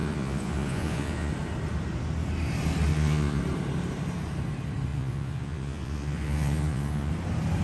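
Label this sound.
street traffic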